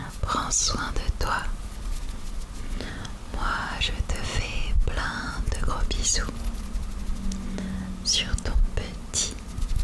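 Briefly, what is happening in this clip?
Close-up whispering into a microphone, soft breathy syllables coming in short spells, with scattered small clicks between them.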